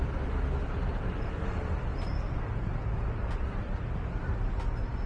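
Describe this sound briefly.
City street traffic: a steady rumble of engines and tyres from passing vehicles, with a few short, faint high-pitched squeaks.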